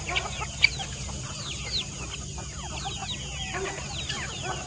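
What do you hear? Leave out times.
A flock of chickens clucking and chattering.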